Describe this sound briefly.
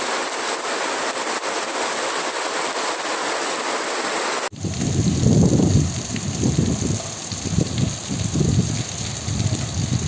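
Heavy rain pouring down in a steady rush.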